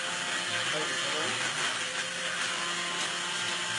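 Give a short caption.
Countertop blender motor running steadily at full speed with a constant hum, blending ice cubes and vodka into a frozen cocktail.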